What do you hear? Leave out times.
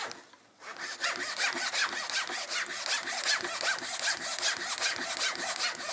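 Japanese pull saw cutting the cheeks of a tenon in a small wooden block: rapid back-and-forth strokes in three runs.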